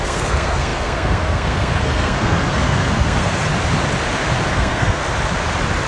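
Small waves breaking and washing up a shingle beach, a steady surf hiss, with wind rumbling on the microphone.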